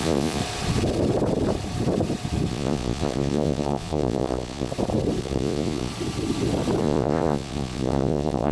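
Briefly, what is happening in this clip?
Subaru Impreza WRX's turbocharged EJ20 flat-four engine idling.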